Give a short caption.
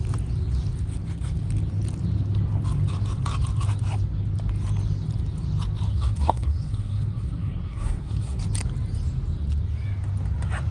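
Kitchen knife cutting up a raw chicken on a wooden board: scattered short clicks and taps of the blade and the handling of the meat, over a steady low outdoor rumble.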